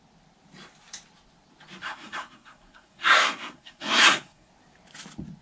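Pencil scratching on paper, a series of short strokes as lines are drawn, with the two loudest strokes about halfway through.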